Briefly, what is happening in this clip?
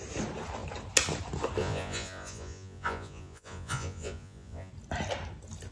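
A person eating spicy ramen with chopsticks: mouth sounds of chewing.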